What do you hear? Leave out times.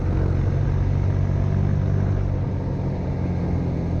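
Husqvarna Svartpilen 401's single-cylinder engine running under way. It eases off for a moment.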